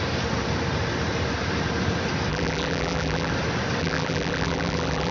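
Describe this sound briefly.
Amtrak passenger train at the station making a steady rumble with a faint steady hum.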